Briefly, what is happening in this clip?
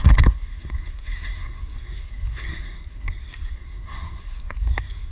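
Mountain bike riding over a rocky dirt trail, with a steady low rumble.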